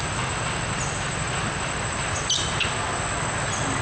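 Forest ambience of insects: a steady high-pitched drone with a short chirp repeating about every second and a half. Just past the middle come two sharp high chirps in quick succession.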